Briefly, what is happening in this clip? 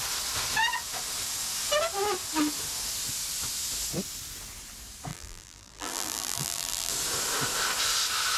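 Compressed air from a shop air hose hissing as it is blown into gum rubber tubing to float the rubber onto an AMF bowling pinsetter ball lift rod. It comes in three long bursts.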